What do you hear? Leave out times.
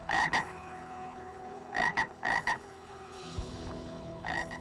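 Frogs croaking.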